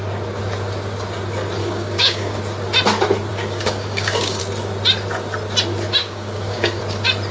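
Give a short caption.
A pair of zebra finches giving short nasal calls at irregular intervals.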